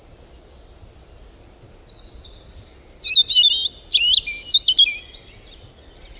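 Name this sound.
bird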